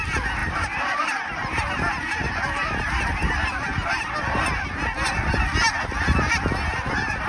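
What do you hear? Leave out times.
A huge mixed flock of Canada geese and snow geese calling, a dense unbroken din of overlapping honks and yelps. Wind gusts buffet the microphone underneath.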